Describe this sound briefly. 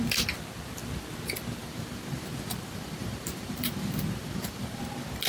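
Scissors snipping through a lace wig's lace and hair to cut the ear tabs: faint, sharp snips scattered with pauses between.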